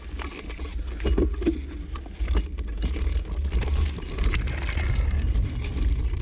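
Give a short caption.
Wind buffeting the microphone and trail noise from moving along a dirt forest path.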